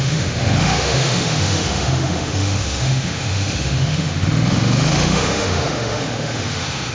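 Motorcycle engine revving up and down in short bursts as the bike is ridden through tight turns, with a longer climb in revs about four and a half seconds in, then easing off near the end.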